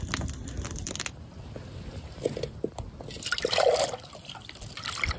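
Metal camp mug dipped into an ice-fishing hole, water sloshing and trickling faintly as it fills, loudest about three to four seconds in.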